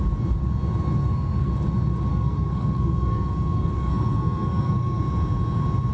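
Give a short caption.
Boeing 737 MAX 8's CFM LEAP-1B turbofan engines at takeoff thrust, heard from inside the cabin over the wing.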